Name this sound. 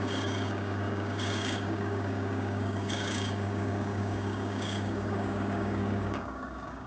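pillar drill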